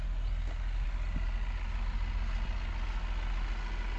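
Car engine running at a steady idle close by, a constant low hum.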